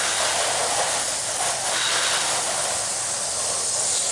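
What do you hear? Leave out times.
Garden hose spray nozzle hissing as its water hits vinyl siding, rinsing off a bleach-and-soap house wash. The hiss swells and fades as the spray moves across the wall.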